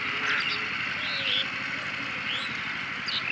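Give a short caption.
Birds calling.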